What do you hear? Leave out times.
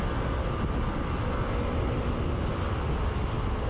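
Motorcycle engine running at a steady cruise of around 90–100 km/h, its pitch wavering slightly, under heavy wind rush on the microphone.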